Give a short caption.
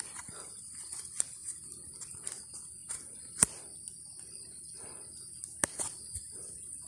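Footsteps crunching irregularly on dry leaves and twigs, with a few sharper snaps. Behind them runs the steady high-pitched drone of insects.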